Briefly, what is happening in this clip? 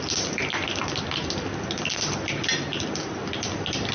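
Dried red chillies frying in hot coconut oil in a metal kadai: a faint sizzle with many small irregular crackles and pops.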